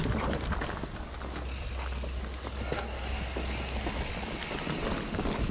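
Mountain bike riding over a bumpy dirt singletrack, picked up by a loosely mounted GoPro: a steady low rumble with frequent knocks and rattles from the shaking camera and bike.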